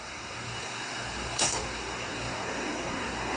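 A single sharp click about one and a half seconds in, over a faint steady hum and hiss: a bench DC power supply being switched on.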